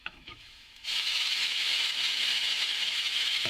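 Glass pan lid lifted off a stainless steel frying pan with a light clink, then loud steady sizzling of bitter gourd frying in oil from about half a second in. Near the end a wooden spatula knocks against the pan as the pieces are stirred.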